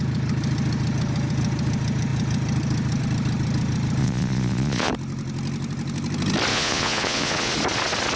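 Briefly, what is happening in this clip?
Volkswagen TDI Pumpe-Düse diesel engine idling.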